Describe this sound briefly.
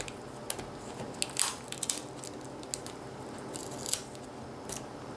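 Scattered small clicks and crinkling of tape and plastic as the display ribbon cable is worked loose at the back of a laptop LCD panel with a small screwdriver.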